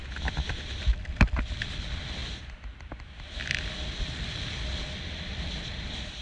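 Wind rushing and buffeting over the camera's microphone as a ram-air parachute canopy opens and the jumper slows, with a sharp crack about a second in.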